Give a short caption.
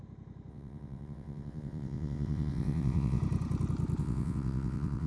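Honda Rebel CMX1100's parallel-twin engine running through a Coffman Thunder aftermarket exhaust with an even, low pulsing beat as the motorcycle rides up slowly, growing louder as it nears.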